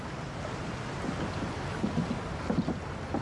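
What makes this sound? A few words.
wind and water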